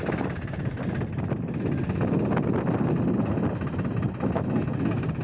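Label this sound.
tractor engine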